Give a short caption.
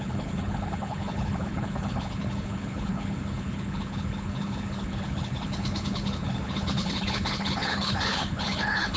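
White-breasted waterhen calling.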